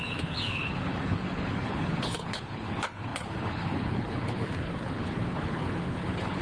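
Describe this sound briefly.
Metal spatula clinking and scraping against a wok as Pad Thai is stir-fried, with sharp clinks scattered irregularly over a steady rushing background noise.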